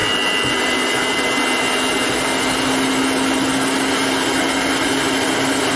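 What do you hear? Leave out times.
Electric hand mixer whipping egg whites in a stainless steel bowl for French meringue.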